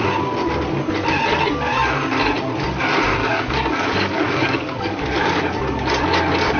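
Silhouette Cameo 3 vinyl cutter at work: its motors whir as the blade carriage moves side to side and the rollers feed the mat back and forth, cutting out stickers. Short whines start and stop at changing pitches as the motors step through the cut.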